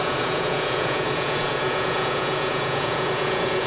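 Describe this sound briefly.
Sustained drone of amplified noise from a live industrial band, steady and without a beat, made of many held tones over a dense hiss.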